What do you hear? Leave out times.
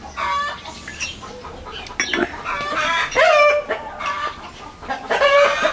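Chickens clucking.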